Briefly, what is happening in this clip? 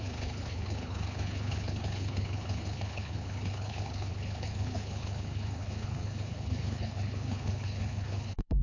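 1942 Ford 2N tractor's four-cylinder flathead petrol engine running at a low, steady speed as the freshly tuned tractor is driven slowly on its test run.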